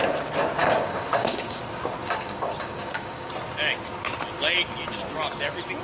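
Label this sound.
catcher's mitt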